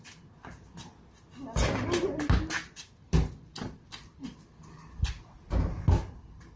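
A basketball bouncing on concrete: several separate thumps at uneven intervals, the loudest about six seconds in, with some scuffling of play around two seconds in.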